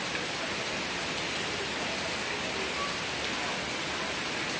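Heavy rain pouring down onto the street and puddles, a steady even hiss with no let-up.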